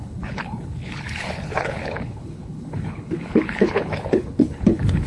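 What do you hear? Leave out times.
Soapy water sloshing in a tub as a rubber gas mask is scrubbed by hand.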